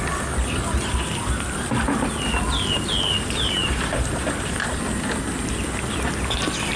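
Crowd of street cats eating rice and fish off a concrete floor: chewing and lapping with many small scattered clicks. Midway through comes a run of four short, high chirps, each falling in pitch.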